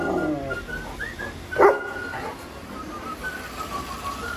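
Young German Shepherd dog barking twice. The first bark trails off into a falling, drawn-out tone; the second, about two seconds in, is short and sharp.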